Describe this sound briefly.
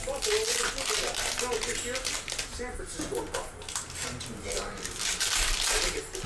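Foil trading-card pack wrappers being torn open and crinkled.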